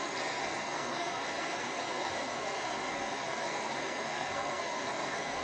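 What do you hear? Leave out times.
Blowtorch flame hissing steadily while it heats a brass piece to a red glow for annealing.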